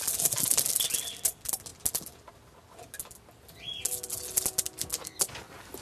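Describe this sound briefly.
Small river pebbles and stones being handled and set around an underwater pond light fixture: scattered clicks of stone on stone and rustling.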